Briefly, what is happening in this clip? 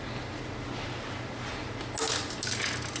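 Paintbrush handles clicking and clacking together as brushes are set into a brush holder: a handful of sharp knocks.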